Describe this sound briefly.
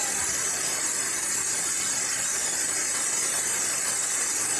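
Heavy rain pouring down onto waterlogged ground, a loud dense hiss.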